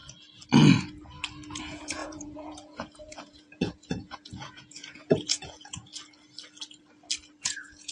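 Two people eating rice by hand: scattered short clicks and smacks of chewing and fingers working the food on the plates. There is one short, loud grunt-like vocal sound about half a second in, and a faint steady hum underneath.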